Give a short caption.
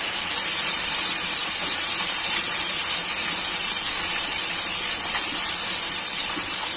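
Flour-coated chicken wings deep-frying in hot oil in a wok: a steady, even sizzle.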